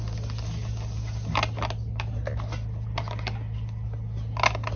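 Manual Logan lathe running with a steady low hum, with light, irregular clicks and taps over it. The sharpest clicks come about one and a half seconds in and near the end.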